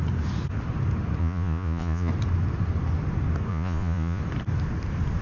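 Wind buffeting the microphone, a steady low rumble that rises and falls, with a few faint light ticks.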